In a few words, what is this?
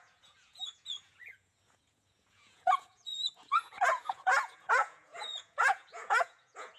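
dog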